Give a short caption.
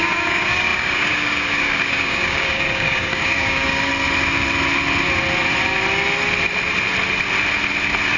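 Sport motorcycle engine at speed, its pitch rising under acceleration and dropping at each shift or roll-off, again and again, under heavy wind rush on a helmet-mounted camera.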